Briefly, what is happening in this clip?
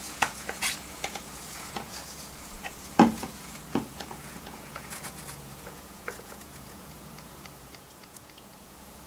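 Small metal wire whisk stirring liquid in a glass mixing bowl, its wires ticking and clinking rapidly against the glass.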